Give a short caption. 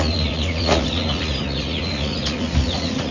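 A brooder full of baby chicks peeping constantly, many short high falling peeps overlapping, with scattered knocks from the cages and a steady low hum underneath.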